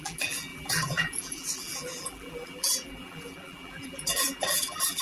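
Steel spoon scraping and clinking against a stainless-steel plate as a thick, soft bottle-gourd (lauki) barfi mixture is spooned in and pressed down. The taps and scrapes are irregular and come most often near the end.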